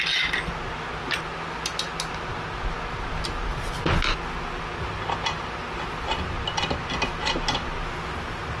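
Scattered light clicks and scrapes of a metal pick working leftover support material out of the bolt holes of a 3D-printed plastic adapter plate, with one sharper knock about four seconds in.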